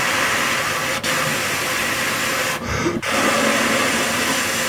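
Air blown out steadily through the lips onto a hand, with no note played: a breath exercise for trumpet. It comes as two blows with a brief break between them, a short pause for breath about three seconds in, then a longer blow, in the rhythm of two half notes and a whole note.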